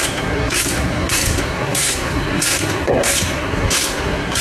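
Socket ratchet being worked back and forth on a bolt, the pawl clicking in a short burst on each swing, a little under two swings a second. Under it runs the steady hum of a garage fan, with one duller knock about three seconds in.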